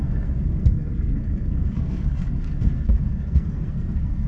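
Small outboard motor on a fishing boat running at idle: a steady low rumble, with a few faint clicks.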